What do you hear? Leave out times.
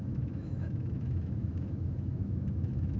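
Steady low rumble of a vehicle's engine and road noise, heard from inside the cabin while driving.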